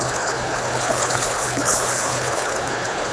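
Shallow river water flowing over stones: a steady rush of water.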